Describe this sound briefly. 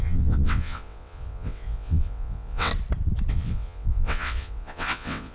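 An axe chopping firewood rounds.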